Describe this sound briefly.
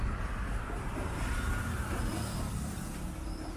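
Container freight train rolling past on the rails, the wagons' wheels making a steady rumble.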